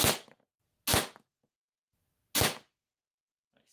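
Pellet gun fired three times, sharp cracks with short tails: the first two about a second apart, the third about a second and a half later.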